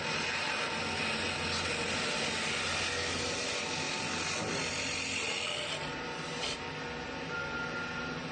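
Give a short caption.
Automatic wood-turning lathe with its cutters shaving the profiles of two spinning wooden table legs.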